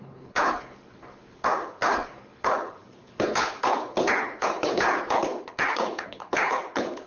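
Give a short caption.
A slow clap by a small group.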